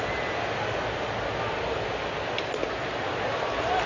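Steady ballpark crowd noise, with one sharp pop nearly three seconds in: a 94 mph sinker smacking into the catcher's mitt, taken for a ball.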